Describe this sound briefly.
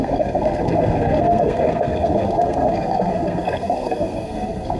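Underwater sound heard through a camera's waterproof housing.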